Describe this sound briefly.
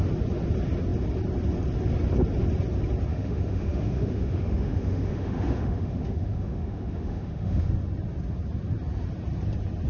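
Tipper truck's diesel engine and tyres on the road, running steadily: a low rumble while driving.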